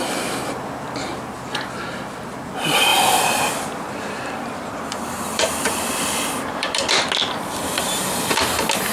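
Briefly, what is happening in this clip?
A few short hisses.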